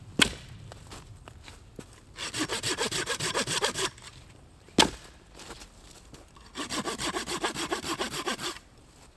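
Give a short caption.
Hand saw cutting wood in two bursts of quick back-and-forth strokes, with three sharp cracks between them.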